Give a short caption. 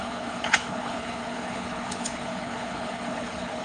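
Steady, even hum of a running room appliance or fan.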